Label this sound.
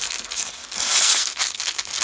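plastic packaging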